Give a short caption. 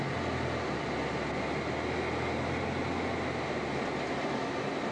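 Mudry CAP 10B's four-cylinder Lycoming engine and propeller heard from inside the cockpit: a loud, steady drone mixed with airflow noise, its low note shifting slightly a few times.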